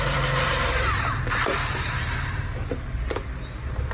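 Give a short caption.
Handheld electric drill running in four runs with short stops between them, a steady whine, as it drills out the pins holding a plastic circuit breaker's case together. Sharp clicks come in the pauses.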